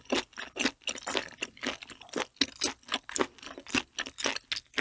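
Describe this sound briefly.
Close-miked chewing of boiled octopus tentacle: a dense run of quick mouth clicks and smacks.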